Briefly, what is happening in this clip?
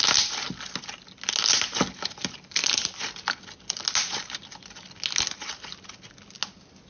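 Hands kneading and stretching slime.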